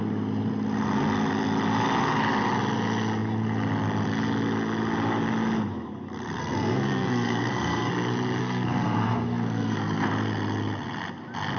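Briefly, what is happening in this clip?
Several demolition-derby trucks and SUVs running and revving hard together, a loud steady engine drone whose pitch rises and falls as they are driven.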